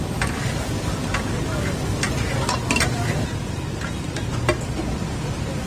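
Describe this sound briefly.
Goat brain and offal stew sizzling in butter on a large flat katakat griddle, with scattered sharp clicks of metal spatulas and a ladle.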